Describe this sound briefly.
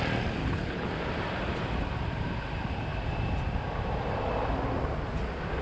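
Motorcycle engine running while riding along a road, heard from on board, with steady road and wind rush. The engine pitch rises and falls several times as the throttle opens and closes.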